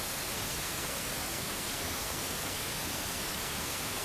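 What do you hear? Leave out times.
Television static: a steady, even hiss of white noise.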